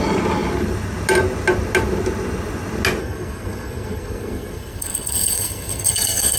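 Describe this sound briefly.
Cooking at a pot of water: utensils knocking and clinking against a ceramic-coated pot, with water sloshing as food is stirred and ladled.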